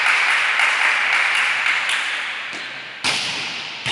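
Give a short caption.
Indoor volleyball play in a large echoing gym: ball hits and thuds over a steady wash of hall noise.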